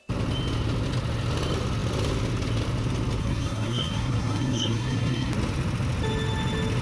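Go-kart engine running steadily, an even low drone.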